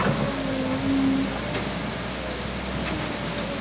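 Backhoe loader's diesel engine running, its pitch rising and falling a little, over a steady rushing noise.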